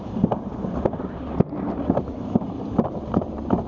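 Alpine slide sled rumbling and rattling as it runs fast down the trough, with sharp irregular knocks that come closer together near the end. Wind buffets the microphone.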